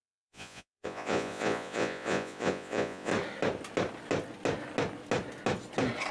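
Hammer blows in a quick, steady run of about three strikes a second, each with a short ring, starting about half a second in, after a brief click.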